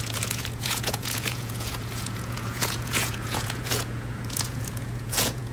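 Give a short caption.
Dried clay being cracked and crumbled by hand.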